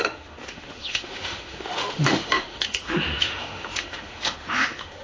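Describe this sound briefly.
Eating at a table: chewing and mouth noises, with scattered clicks of chopsticks, glasses and dishes against the table.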